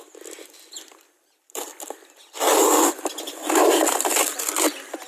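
Fingers scratching and picking at a cardboard parcel, then packing tape ripped off the box in two loud tearing pulls near the middle.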